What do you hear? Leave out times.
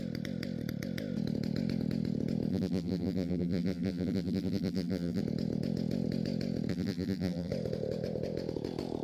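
Husqvarna two-stroke chainsaw running steadily.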